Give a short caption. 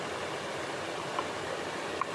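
Cleaver chopping tomatoes on a wooden cutting board: five sharp knocks at uneven intervals, over the steady rush of a flowing stream.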